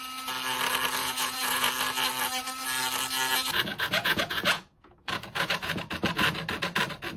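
Cordless Dremel-style rotary tool with a sanding attachment running against hard plastic trim, grinding off moulded hooks for about four seconds before its motor stops. After a short pause, quick repeated scraping strokes of a small hand tool on the plastic.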